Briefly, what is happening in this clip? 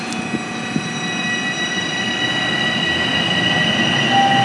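Bombardier Toronto Rocket subway train pulling out.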